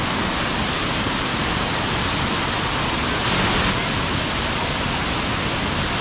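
Nuorilang Falls, a wide waterfall, with water rushing down steadily in a dense, unbroken noise that swells briefly about three and a half seconds in.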